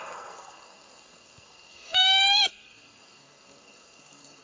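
A roe deer call blown once: a single loud, steady, high squeak about half a second long, about two seconds in, imitating a roe doe to lure a rutting buck. A short burst of noise fades out near the start.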